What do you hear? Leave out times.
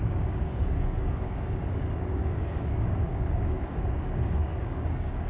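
Steady low road rumble inside a Tesla's cabin while driving: tyre and wind noise with no engine sound.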